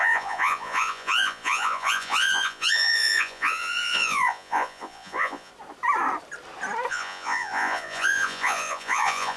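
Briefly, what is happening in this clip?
Four-week-old Parson Russell Terrier puppies whimpering and whining: a rapid string of short, high, rising-and-falling calls.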